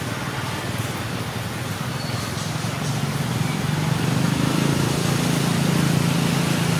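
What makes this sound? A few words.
vehicle engine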